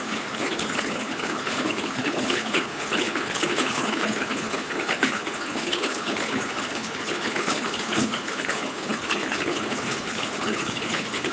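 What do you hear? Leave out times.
Steady heavy rain, a dense hiss flecked with countless individual drop hits.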